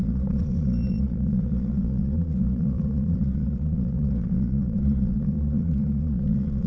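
Steady low rumble of wind and road vibration on the microphone of a camera mounted on a road bike being ridden on asphalt, with a faint steady hum underneath. A brief faint high beep sounds about a second in.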